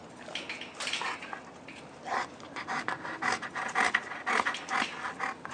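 Five-week-old Boerboel puppies yipping and squealing as they play, a quick string of short high-pitched calls that is densest from about two seconds in and stops shortly before the end.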